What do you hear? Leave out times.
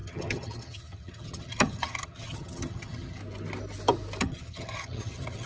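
Scattered small metallic clicks and knocks of gloved hands and tools working the loosened timing belt and tensioner pulley of a VW 2.0 TDI diesel engine.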